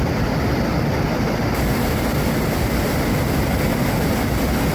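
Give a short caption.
Steady rushing of a flooded river pouring over a low dam and churning in the turbulent water below it.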